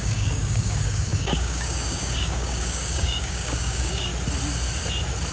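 Insects calling: a steady high buzz with a short chirp repeating about once a second.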